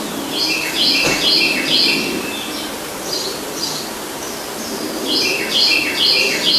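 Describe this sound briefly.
A bird calling faintly in two bouts of quick repeated chirps.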